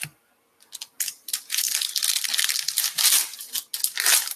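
Foil trading-card pack wrapper crinkling and tearing as it is ripped open and the cards are pulled out. There is a single click at first, then a dense run of crackling for about two seconds, and another short burst near the end.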